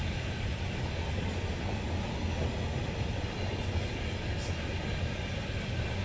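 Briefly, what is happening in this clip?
Covered car-carrier freight wagons rolling past close by: a steady rumble of steel wheels on the rails with a rhythmic clickety-clack.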